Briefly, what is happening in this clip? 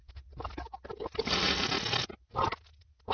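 Hand tools and metal parts being worked on the underside of the engine while the replacement starter motor is fitted.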